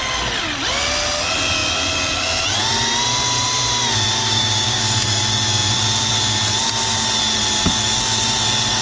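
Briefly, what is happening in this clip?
Cordless drill spinning a wire-winder windshield cut-out tool, reeling in the cutting wire to slice through the old windshield's urethane.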